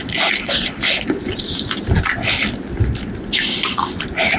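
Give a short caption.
Close-miked eating sounds: biting and chewing chicken liver and gizzard curry with rice, with many short mouth clicks and crackles throughout.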